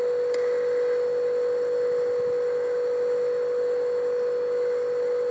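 A steady, unchanging pure tone of middle pitch, a single clean note held without a break.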